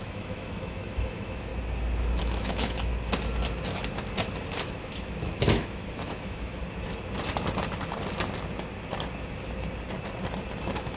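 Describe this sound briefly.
Plastic bag of mixed vegetables crinkling as it is handled and opened.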